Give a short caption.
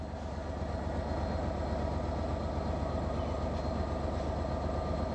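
ScotRail Class 158 diesel multiple unit running slowly past.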